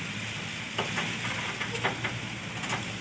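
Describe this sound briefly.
Engine and road noise inside a moving car: a steady low drone with a hiss of tyres on the road.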